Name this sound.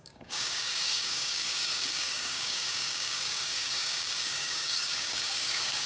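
faucet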